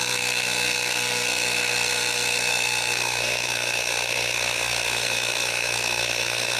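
Ryobi 18V cordless handheld inflator running steadily with its trigger held, pumping air into a rugby ball through a needle adapter. It starts at once and cuts off sharply near the end when the trigger is released.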